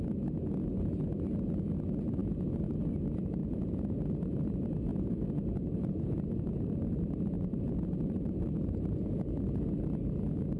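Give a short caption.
Inside the cabin of an Airbus A320-214 on its takeoff roll.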